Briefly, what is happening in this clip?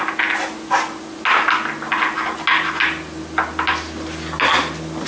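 Toys and crayons being cleared off a table: wax crayons clicking into a plastic crayon case, wooden stacking-toy pieces knocking together, and paper rustling, in an uneven run of small clicks and knocks.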